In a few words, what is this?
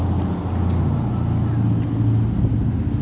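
car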